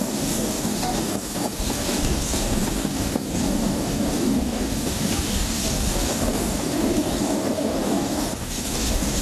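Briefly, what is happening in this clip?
Steam-hauled train running steadily behind BR Standard Class 7 'Britannia' Pacific 70013, heard from the coach behind the locomotive: a continuous rumble from the carriage wheels, with a clickety-clack over the rail joints.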